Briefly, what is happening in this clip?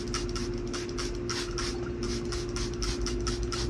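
Hand-held trigger spray bottle pumped over and over, misting water onto seed-starting trays.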